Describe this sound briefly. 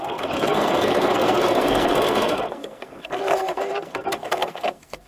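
Electric sewing machine stitching a strip onto a paper foundation.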